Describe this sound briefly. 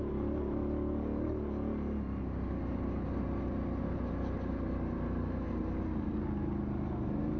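ATV engine running steadily under way, its pitch rising and falling gently with the throttle.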